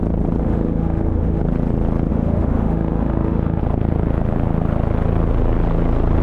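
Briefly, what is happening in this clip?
Helicopter engine and rotor running steadily in flight, a continuous drone with no change in pace.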